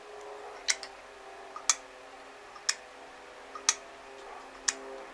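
Relay in a Velbus single-channel relay module clicking about once a second, five sharp clicks, as an interval timer pulses it on and off.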